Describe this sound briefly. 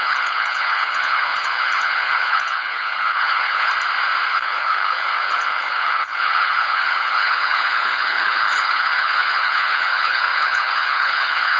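Steady static hiss from a shortwave receiver (software-defined radio with an upconverter) tuned between stations, with no signal on the frequency. Faint brief tones come and go, and small ticks are scattered through it.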